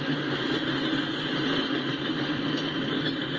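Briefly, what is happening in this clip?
Freight cars of a Norfolk Southern coal train rolling by, a steady noise of steel wheels running on the rails.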